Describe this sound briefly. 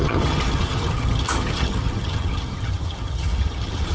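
Steady rain falling, with scattered sharp drips and splashes off the edge of a corrugated roof.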